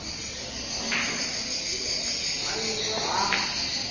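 Carom billiard balls clicking on a shot: one sharp click about a second in and another about three and a half seconds in. A steady high chirring runs underneath.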